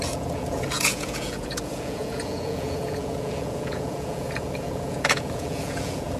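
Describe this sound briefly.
Close-miked chewing with scattered wet mouth clicks and smacks, over a steady low hum inside a car.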